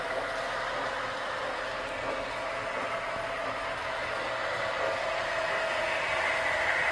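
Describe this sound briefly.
Several O gauge three-rail model trains running at once on Fastrack: a steady mechanical whir and rattle of wheels and motors on the track.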